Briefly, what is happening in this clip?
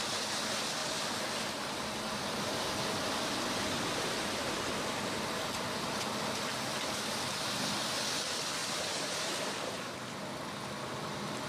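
Heavy rain and rushing floodwater, a steady loud hiss, with vehicles driving through the water on the flooded road.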